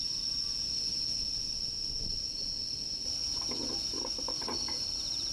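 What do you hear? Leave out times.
Insects trilling steadily at a high pitch.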